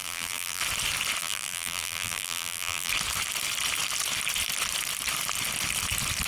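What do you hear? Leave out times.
Food sizzling and spitting in a hot skillet, a steady crackling hiss that starts suddenly and runs on evenly, with a couple of dull knocks of the pan or utensils.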